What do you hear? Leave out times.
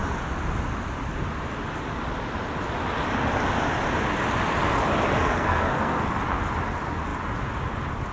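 Cars passing on a rain-wet road.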